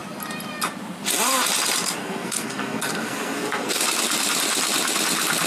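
Pneumatic impact wrench (air gun) driving the clutch cover plate bolts tight on a motorcycle engine. It gives a short burst about a second in, a few small clicks, and then a long run of rapid hammering from about three and a half seconds in.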